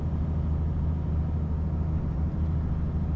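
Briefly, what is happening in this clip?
Vehicle driving along a road: a steady low engine drone with road and tyre noise.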